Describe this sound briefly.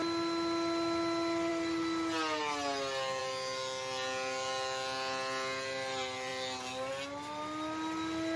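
Benchtop thickness planer running, a steady motor-and-cutterhead whine.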